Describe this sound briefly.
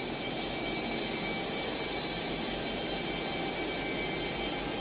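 Polyester POY spinning line running: a steady, loud machine rush around the spinning cabinets.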